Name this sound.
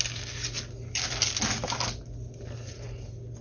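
plastic sleeve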